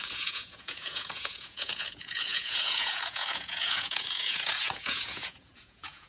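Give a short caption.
Cream lined paper being torn by hand in several slow rips.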